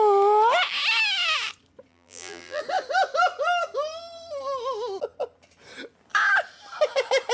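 A man laughing hard: it opens with a long, high, wavering cry, then breaks into strings of short bursts of laughter, about three a second, with another loud burst near the end.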